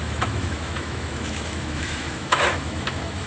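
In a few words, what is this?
abrasive block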